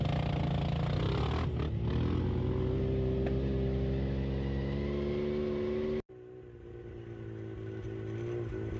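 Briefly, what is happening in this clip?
Off-road vehicle engines running at a steady mid throttle, the pitch rising and falling a little with the throttle.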